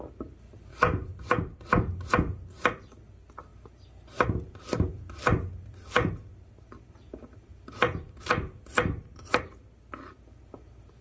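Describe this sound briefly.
A kitchen knife slicing peeled garlic cloves on a wooden cutting board. The blade knocks sharply on the board in quick runs of three to five cuts, with short pauses between the runs.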